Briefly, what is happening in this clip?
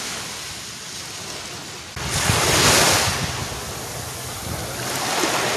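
Small ocean waves breaking and washing up a sandy beach, with wind on the microphone.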